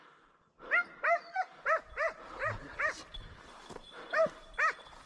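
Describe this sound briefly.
A kopay hound giving voice on a hare.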